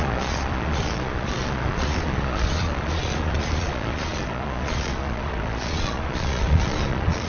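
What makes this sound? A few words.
spray can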